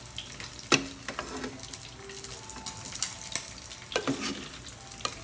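A plastic spoon knocking and scraping against a stainless steel pot while cooked squash chunks are scooped out of the hot broth, over a steady sizzling hiss from the pot. The clicks are irregular; the sharpest knock comes about half a second in.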